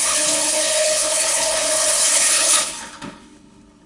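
Parrot Rolling Spider minidrone's four small electric rotors whining steadily in a hover, then cutting out about three seconds in as the drone comes down, followed by a light knock. The drone is dropping on a battery reading that has suddenly fallen from 89% to 8%.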